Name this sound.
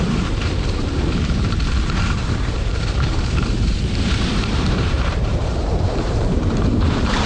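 wind noise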